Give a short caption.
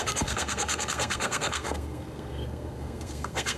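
A coin scratching the coating off a paper scratch-off lottery ticket in rapid strokes.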